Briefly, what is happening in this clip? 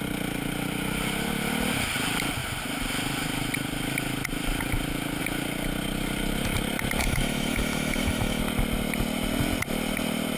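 Enduro dirt bike engine running under way, its pitch rising and falling as the throttle is worked over rough ground. Frequent sharp knocks and rattles sound through it.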